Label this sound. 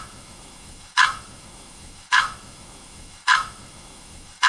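clock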